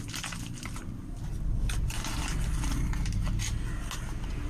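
Packaging handled in the hands: a clear plastic bag around a drill chuck crinkling and rustling, then a cardboard box, with many scattered sharp clicks and one louder click near the end. A low rumble comes in about one and a half seconds in.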